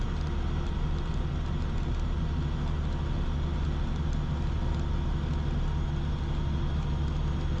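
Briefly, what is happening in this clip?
Steady drone of a box truck's engine and tyres heard from inside the cab while cruising on a highway, with a deep engine hum under road noise.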